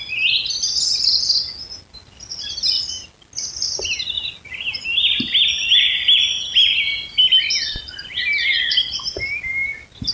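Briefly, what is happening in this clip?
Morning chorus of several songbirds singing at once: overlapping trills, warbles and chirps that run on with only brief lulls.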